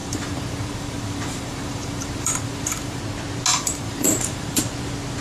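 Light clicks and taps of small metal parts inside a Kodak Retina Reflex IV's top housing being handled as the meter wheel is lifted and the film-advance cocking rack taken out: about six short, sharp ticks spread unevenly over a few seconds, over a faint steady hum.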